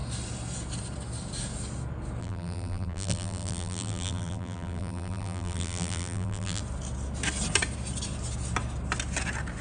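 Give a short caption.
Plastic model kit fuselage parts handled in the fingers: rubbing and scraping against skin and each other, with a few sharp clicks.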